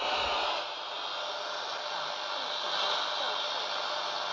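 Paramount five-band portable radio hissing loud, steady static through its speaker on the shortwave and medium-wave bands as the tuning knob is turned, with no station coming in; the static cuts in just after a brief drop at the start. The owner puts the poor reception down to heavy electrical interference in the shop.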